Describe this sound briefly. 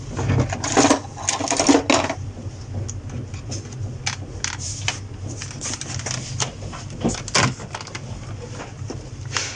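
Snap-fit clips of an HP NV15 laptop's bottom cover clicking and crackling loose as the cover is pried open around its edge. Scattered clicks.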